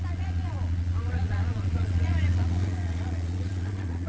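Quad bike (ATV) engine running, its note stepping up a little past halfway as the machine pulls away, with voices talking over it.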